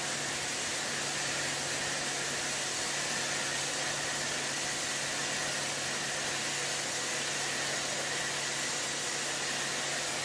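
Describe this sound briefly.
Motorised rug-cleaning machine running steadily, with a motor hum under a strong hiss.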